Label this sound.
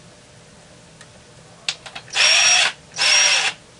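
cordless drill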